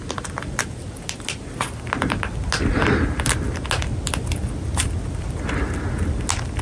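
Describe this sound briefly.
A cockatiel cracking and picking through seeds in a plastic cup with its beak.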